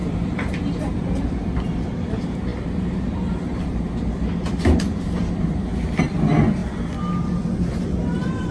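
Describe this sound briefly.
Steady low hum of a hospital room.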